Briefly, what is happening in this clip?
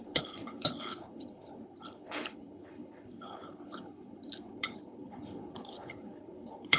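Crunchy chewing and biting of a fried white kerupuk cracker and fried rice, in irregular sharp crunches.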